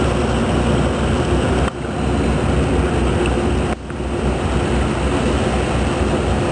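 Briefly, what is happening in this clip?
Diesel engine of a motor cargo barge passing close by, a low steady drone with water washing along the hull.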